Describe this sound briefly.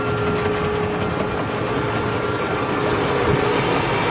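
Heavy military armoured vehicle running with a steady whine over its engine noise, growing slowly louder.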